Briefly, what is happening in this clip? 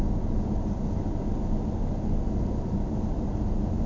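Steady car driving noise heard from inside the cabin: a low engine and tyre rumble on the road that barely changes.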